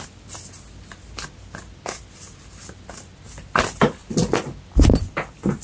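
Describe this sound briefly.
A deck of tarot cards being shuffled and handled by hand.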